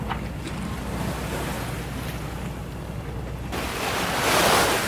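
Wind buffeting the microphone and water rushing past a sailing yacht under way, with a steady low hum through the first few seconds; the rush swells near the end.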